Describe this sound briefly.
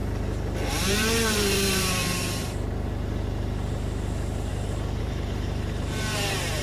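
Chainsaw revving up in about five bursts, its pitch rising and falling as it cuts through a fallen tree, with a steady low idle in between.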